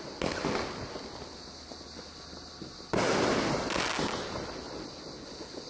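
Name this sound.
fireworks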